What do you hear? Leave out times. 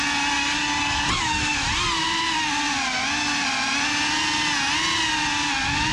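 Small FPV drone's motors and propellers whining steadily in flight. The pitch wavers and dips briefly several times as the throttle changes.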